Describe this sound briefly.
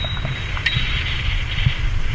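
Bicycle rolling along a wet towpath, heard through a bike-mounted action camera: a steady low rumble of tyres and ride noise with small knocks from bumps in the path.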